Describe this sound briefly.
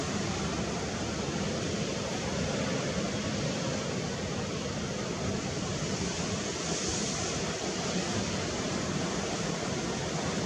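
Steady rushing noise of sea and wind.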